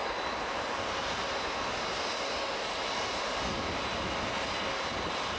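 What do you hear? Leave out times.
Jet engines of a Boeing 767 freighter taxiing at low thrust: a steady rushing noise with a high whine.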